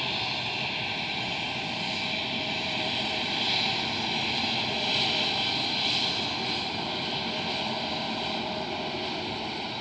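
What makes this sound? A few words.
jet engine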